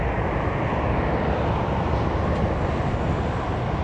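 Scania articulated lorry hauling a container trailer drives past close by: diesel engine and tyre noise, swelling slightly as it passes.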